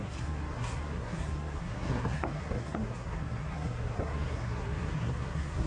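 A vehicle engine idling with a steady low hum. A few sharp knocks and scrapes come through as a plywood sheet is slid onto the van's cargo floor.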